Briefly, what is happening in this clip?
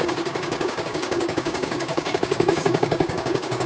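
CNY portable embroidery machine stitching a design, a fast steady needle clatter, on its test run after servicing. A few sharp clicks stand out.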